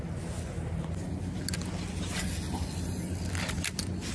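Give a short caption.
Steady low rumble of wind on the microphone over flowing creek water.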